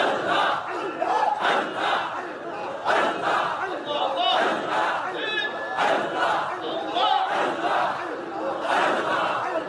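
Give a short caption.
A large group of men chanting loudly and rhythmically together in Sufi dhikr, many voices overlapping in a steady, pulsing chorus.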